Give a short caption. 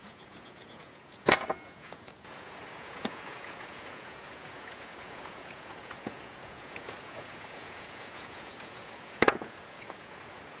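Sharp knocks on the cleaning tray as a knife and pearl spot fish are handled during scaling and gutting.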